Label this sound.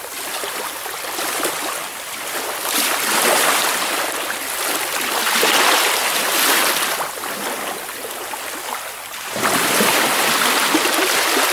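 sea waves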